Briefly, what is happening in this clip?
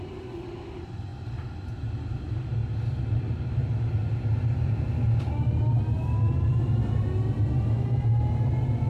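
JR Kyushu Series 305 electric train heard from inside the car as it accelerates.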